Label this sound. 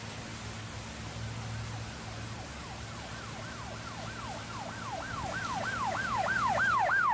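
siren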